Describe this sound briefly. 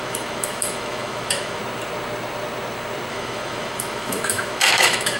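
Small fly-tying scissors snipping feather-fiber ends on a fly: a few faint, sharp clicks over a steady low hum.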